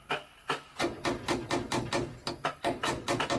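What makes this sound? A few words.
hammering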